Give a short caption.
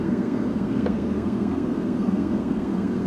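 A countertop air fryer's fan running with a steady whir and low hum while it cooks.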